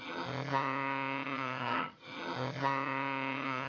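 A cow mooing twice: two long, loud calls of about two seconds each, the second starting about two seconds in, each dropping away at the end.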